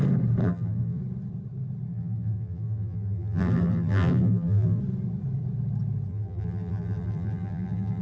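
Chevrolet Corvette C8's V8 with a Borla exhaust starting up with a loud flare that falls away, a quick blip just under half a second in, then two sharp revs about three and a half seconds in before settling to a steady idle.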